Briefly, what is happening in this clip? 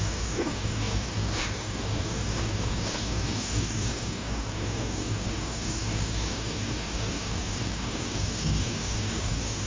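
Steady hiss of air and paint spraying from a double-action, suction-feed airbrush.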